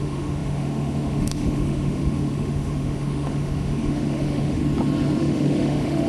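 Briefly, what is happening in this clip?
Boat motor idling, a steady low hum that holds an even pitch.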